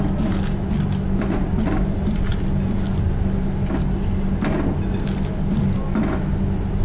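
Hands squishing and kneading a wet raw minced-beef kabab mixture in a bowl: irregular soft squelches and pats, with two louder slaps about four and a half and six seconds in, over a steady low hum.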